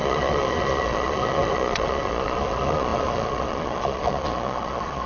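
London Overground class 378 electric train running away along the track: a steady electric whine over wheel-on-rail rumble, slowly fading as it recedes, with a single sharp click about two seconds in.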